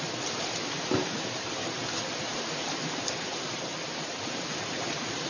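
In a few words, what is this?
stream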